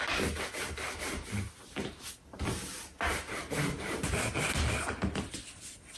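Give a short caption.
Irregular scraping and rubbing on wood with scattered knocks, as of food being worked on a wooden board.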